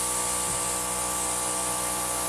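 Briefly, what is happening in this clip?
Compressed-air gun blowing a steady hiss of air across wet acrylic paint, with a steady hum under it.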